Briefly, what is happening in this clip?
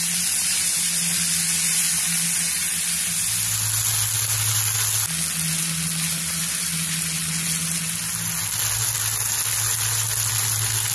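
Cooked white beans sizzling as they fry in an oiled nonstick frying pan, stirred and scraped with a silicone spatula until they dry out. A steady low hum runs underneath.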